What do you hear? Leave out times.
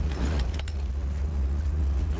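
Boat engine running with a steady low rumble, with a few short knocks on top of it.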